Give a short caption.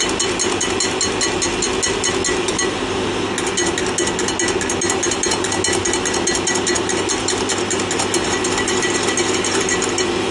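A wire whisk beating a frothy pea-protein mixture in a nonstick saucepan.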